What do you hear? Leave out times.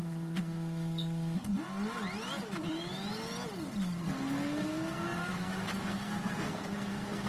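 Yutong ZK6831HGA city bus engine and drivetrain heard from the driver's seat while driving.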